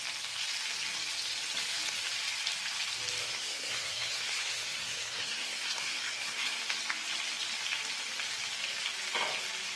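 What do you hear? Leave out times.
Freshly added sliced onions sizzling in hot mustard oil in a steel kadai, a steady hiss, with light clinks and scrapes of a slotted steel spatula stirring them against the pan.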